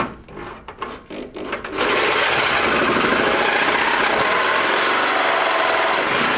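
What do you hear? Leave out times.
Corded reciprocating saw cutting through a car's metal front crossmember.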